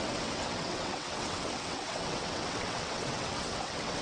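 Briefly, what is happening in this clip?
Steady rush and splash of pool water churned by a swimmer's front crawl arm strokes and kicks.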